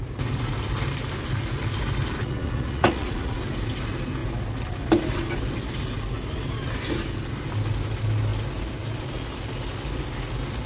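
A steel ladle stirs thick, simmering chicken gravy in a non-stick kadai, over a steady low hum. The ladle clinks sharply against the pan twice, about three and five seconds in.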